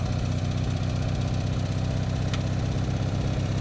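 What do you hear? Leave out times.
Small engine of an off-road lawn tractor running loud and steady as it crawls over rough ground, the note dipping briefly and recovering a few times.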